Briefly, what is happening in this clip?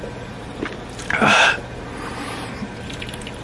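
A person gulping a drink from a can.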